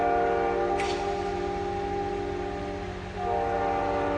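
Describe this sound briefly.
Multi-chime locomotive air horn sounding two long blasts.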